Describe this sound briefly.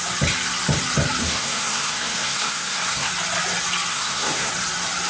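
Chicken livers frying in a pan of oil with a steady sizzle.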